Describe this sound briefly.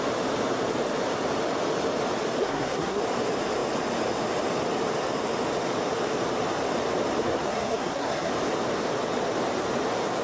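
Jet aircraft in flight: a steady, even rush of engine and airflow noise, as heard aboard an aircraft in the air.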